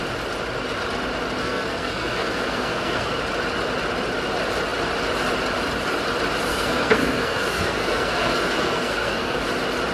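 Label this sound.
rain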